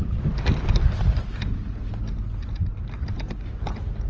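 Wind rumbling on the microphone, with scattered small clicks and knocks of the camera being handled as it moves about inside the boat.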